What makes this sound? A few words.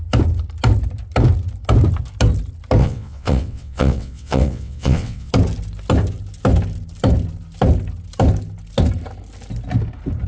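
hammering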